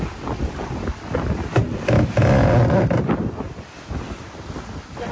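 Wind buffeting the microphone and water rushing past a sailing yacht under way, with scattered knocks and a louder burst lasting about a second, a little over two seconds in.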